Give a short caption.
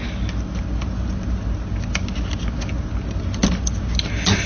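A few light clicks and taps of small metal phone parts being handled: the iPhone 5s display's metal back shield plate being fitted onto the new screen.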